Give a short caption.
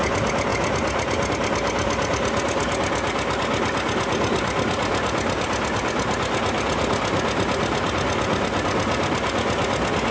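Antique farm tractor engine running steadily with a rapid, even clatter.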